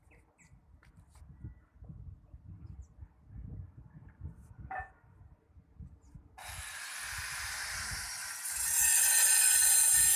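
Wind rumbling on the microphone, then a steady hiss that starts suddenly about six and a half seconds in and grows much louder about two seconds later.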